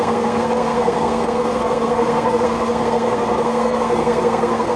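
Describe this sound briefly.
Old Zanussi automatic washing machine on its spin cycle, giving a steady, unbroken hum with a strong even pitch. The whole machine is vibrating and humming more than its owner thinks it should, and he doesn't know why.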